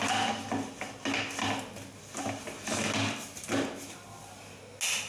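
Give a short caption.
Irregular clicks and knocks of a mixer grinder's stainless steel jar and plastic lid being handled: the lid pressed on and the jar set onto the motor base. The motor is not running.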